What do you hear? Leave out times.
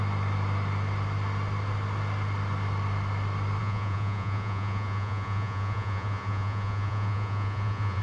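Single-engine propeller plane's engine and propeller running at steady power, heard inside the cockpit as a loud, even drone with a deep hum.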